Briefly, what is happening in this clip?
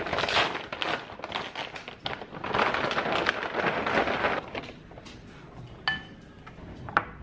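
Clinks and knocks of dishes and glassware, scattered irregularly.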